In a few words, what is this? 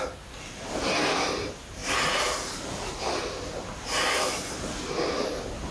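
breathing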